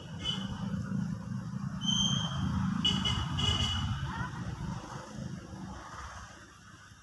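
A motor vehicle's low engine rumble that fades away near the end, with a few short high-pitched squeals in the middle.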